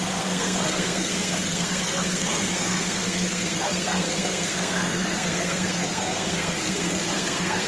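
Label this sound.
steam locomotive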